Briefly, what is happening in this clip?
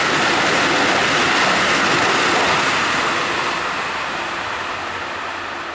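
Keikyu 1000-series electric train running past on the tracks, a dense rumble of wheels on rail.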